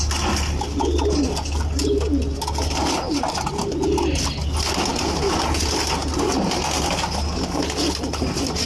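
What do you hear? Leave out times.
Domestic pigeons cooing, many rounded coos overlapping and repeating throughout, with scattered clicks and rustles from a bird being handled and its wing spread. A steady low hum runs underneath.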